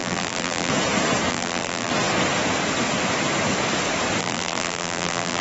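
Heavy rain falling steadily on garden trees and broad banana leaves: an even, unbroken hiss with no single drops or splashes standing out.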